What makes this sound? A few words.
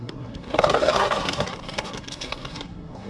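ice cubes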